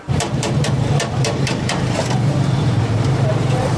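Busy street ambience: a steady din of background chatter and traffic hum. About half a second in, a quick run of sharp clicks comes at about four or five a second and stops after a couple of seconds.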